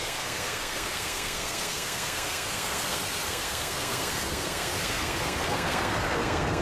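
Falcon 9 first stage's nine Merlin engines at full thrust during liftoff: a steady rushing noise, with a deeper rumble growing louder over the last few seconds.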